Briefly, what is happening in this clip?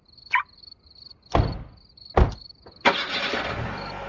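Crickets chirping in a steady, even rhythm.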